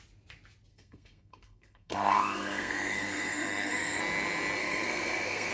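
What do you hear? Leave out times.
A few light clicks and knocks.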